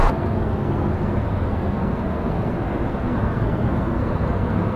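Outdoor street noise cuts off abruptly just after the start, giving way to a steady low rumble of distant city traffic with a faint hum.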